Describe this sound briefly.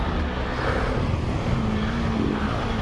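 Small motorcycle engines running on the move under steady wind noise.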